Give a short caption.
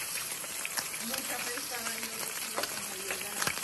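Small fish (chimbolas) frying in oil in a nonstick pan: a steady sizzling hiss with scattered pops and crackles.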